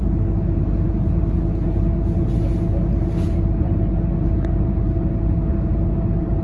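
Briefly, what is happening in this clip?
Scania K230UB bus heard from inside the passenger cabin, its diesel engine idling with a steady, even hum while the bus stands still.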